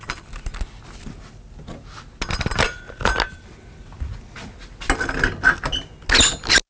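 A carbide-tipped steel hole saw being handled and fitted into a cordless drill's keyless chuck: small metal clicks and rattles, a sharp clink with a short ring about two and a half seconds in, then a few loud short clacks about two-thirds of the way through.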